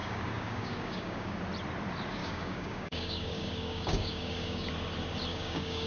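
Nissan GT-R's twin-turbo V6 idling steadily, with small birds chirping. Two short knocks come through, the louder one near the end.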